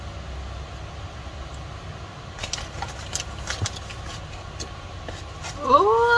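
Steady low rumble with a few light clicks from handling a compact camera and pressing its buttons. About five and a half seconds in, a person's voice rises into a high, held whine-like tone.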